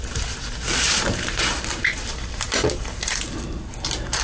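Paper rustling and crinkling as sheets of packing paper are handled, in irregular bursts.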